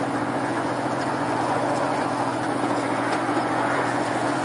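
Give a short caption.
Miniature ride-on train running along its track, heard from aboard behind the diesel-outline locomotive: a steady mechanical hum with rolling noise, unchanging throughout.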